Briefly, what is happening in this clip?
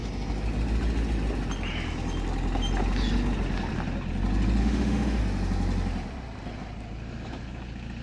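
Engine of a small tipper truck loaded with soil, driving slowly past on a dirt track.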